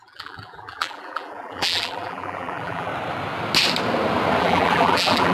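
Toy cap gun loaded with a plastic ring of caps: a few light clicks as the ring is fitted, then three sharp cracks about one and a half to two seconds apart. A hiss builds up behind the shots.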